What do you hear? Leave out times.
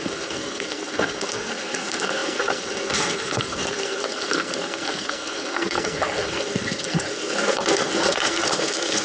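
Water running steadily through a six-inch highbanker sluice, with irregular bursts of scraping and rattling gravel as a shovel digs creek-bank material and dumps it into the hopper.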